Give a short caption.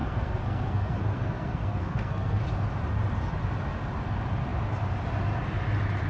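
Boeing P-8 Poseidon's twin CFM56 turbofan engines running in flight overhead: a steady, even jet rumble.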